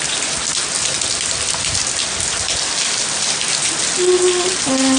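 Hurricane rain falling hard on a paved patio: a steady hiss full of sharp dripping ticks. Near the end come two brief low vocal sounds, the loudest moment.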